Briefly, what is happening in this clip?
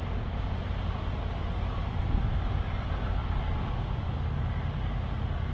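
Passenger ferry M/S Eckerö's engines running with a steady low hum, under an even hiss of wind and harbour noise.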